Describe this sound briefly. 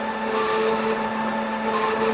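Plus Mill S5 dental milling machine's spindle whining steadily as a thin end mill cuts a zirconia disc.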